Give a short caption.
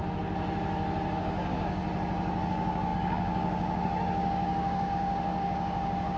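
Steady drone of running machinery in a ship's engine room, with a constant low hum and a higher whine that stay the same throughout.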